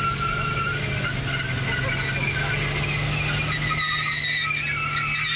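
BMW roadster doing a burnout: the engine is held at steady high revs while the rear tyre spins on concrete with a continuous, wavering high squeal.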